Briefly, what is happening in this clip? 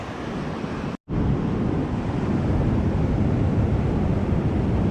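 Rushing water of small waterfalls and cascades, a steady noise.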